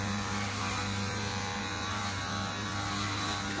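Electric hair clippers with a number two guard running with a steady, even hum while cutting hair.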